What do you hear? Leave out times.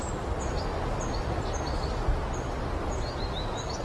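Birds chirping over a steady outdoor background hiss.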